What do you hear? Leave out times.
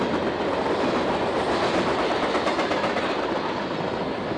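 Mixed freight train of tank cars and boxcars passing close at about 49 mph: steel wheels on the rails make a loud, steady rumble and clickety-clack over the rail joints.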